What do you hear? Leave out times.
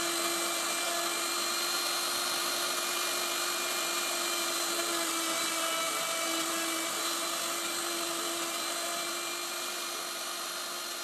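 Spindle of a homemade CNC wood router running at a steady high whine as its bit mills letters into a board, with the hiss of the cut.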